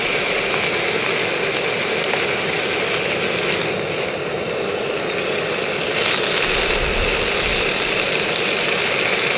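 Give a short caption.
Bacon sizzling in a frying pan over a camping stove, a steady, dense frying noise with the stove burner running under it. The sound shifts in tone a few times.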